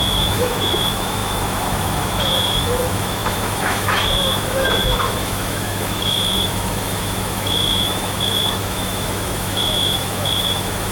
Ulupınar Mahallesi, Çıralı Yolu, Kemer/Antalya, Turkey - Nighttime
Aylak Yaşam Camp, night time sounds: owl, people, cars, dogs
30 July 2017